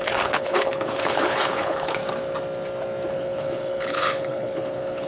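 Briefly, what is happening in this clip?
Rabbit moving about in a wire cage.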